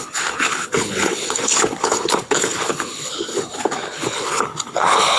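Light, irregular clicks and taps of small plastic Lego minifigures being knocked about on a shelf by a pet nosing among them, with a short rustle about four and a half seconds in.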